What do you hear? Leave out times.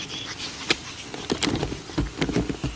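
Footsteps of someone running through brush and grass while holding a camcorder, with rustling vegetation and handling knocks.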